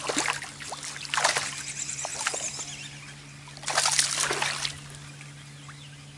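Hooked bass thrashing and splashing at the water's surface beside the boat: three bursts of splashing, the first at the start, the next about a second and a half later and the last about three and a half seconds in.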